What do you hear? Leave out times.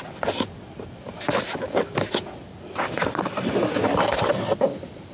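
Camera being handled up close.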